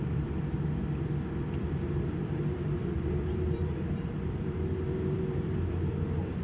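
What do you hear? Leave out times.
Steady cabin noise inside a Boeing 787-9 taxiing after landing: the Rolls-Royce Trent 1000 engines at low power as a constant low hum with a few steady tones over it.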